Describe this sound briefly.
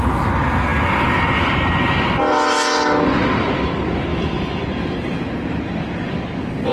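Horn of the lead BNSF GE ES44DC locomotive sounding its multi-tone chord.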